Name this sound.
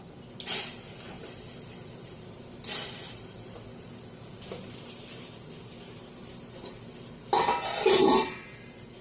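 cooking pot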